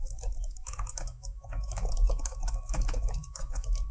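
Typing on a computer keyboard: a quick, uneven run of key clicks as a line of code is entered.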